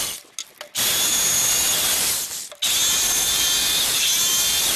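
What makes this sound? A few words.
jigsaw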